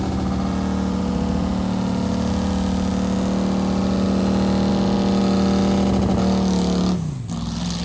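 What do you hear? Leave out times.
Ford pickup mud truck's engine held at high revs as its tyres spin through a mud pit.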